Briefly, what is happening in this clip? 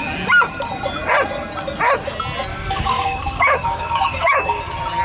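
Large flock of domestic sheep bleating over one another, many short calls overlapping, with bells ringing among them.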